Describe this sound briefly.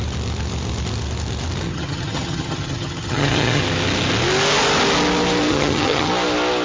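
Top Sportsman drag cars' V8 engines idling loudly and steadily at the starting line.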